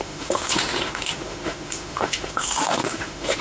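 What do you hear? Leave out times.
Someone biting and chewing sweet corn.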